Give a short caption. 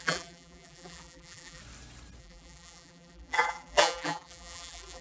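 Raw pork steaks being laid into soy-sauce marinade in a stainless steel mixing bowl.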